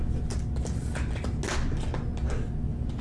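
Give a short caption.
Hands handling a stack of trading cards on a table: a few sharp clicks and taps.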